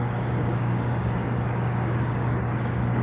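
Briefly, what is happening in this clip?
Aquarium pump humming steadily in a low even drone, with the hiss of bubbling water over it.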